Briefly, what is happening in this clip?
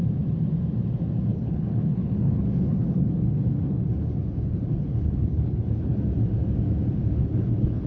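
Wash World high-velocity car wash dryer blowing air over the van, a loud, steady rush of air heard from inside the vehicle.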